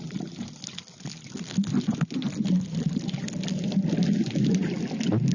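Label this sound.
underwater water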